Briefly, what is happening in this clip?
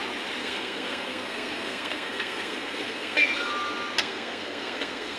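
Steady rushing kitchen background noise, with a steel ladle clinking a few times against the wok and a porcelain soup bowl as soup is ladled out.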